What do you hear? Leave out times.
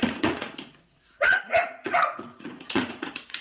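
A dog barking repeatedly in short, loud, irregular bursts.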